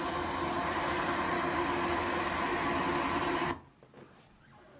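Loram track machine's diesel engine running with a steady drone as it approaches. The sound cuts off abruptly about three and a half seconds in, leaving only faint hiss.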